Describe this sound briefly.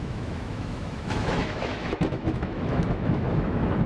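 Heavy rain with rolling thunder: a steady deep rumble.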